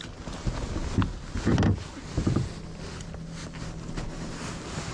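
Handling of a freshly caught perch on a kayak: a series of knocks and thumps as the fish is held and laid on a measuring board, the loudest about two seconds in. Wind on the microphone throughout, and a low steady hum sets in about halfway through.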